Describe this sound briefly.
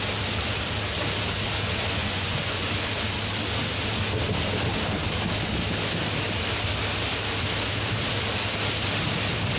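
Heavy rain on a moving car, heard from inside the cabin: a dense, steady patter on the roof and windshield over a constant low drone of engine and road.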